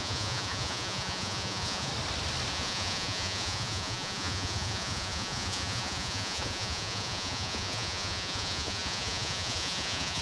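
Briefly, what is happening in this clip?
City traffic on a wet, slushy roadway: a steady hiss of car tyres on the wet road over a low rumble of slowly moving and idling engines.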